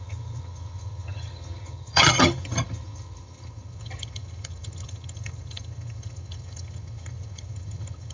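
Chocolate lava cake mixture bubbling and crackling softly as it cooks in a slow cooker, over a low steady hum. About two and a half seconds in, a brief cluster of loud clinks and knocks from the slow cooker's glass lid being handled.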